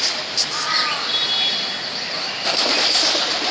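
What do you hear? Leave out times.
Outdoor bird sounds: scattered high chirps and a couple of short arching calls over a steady background hiss.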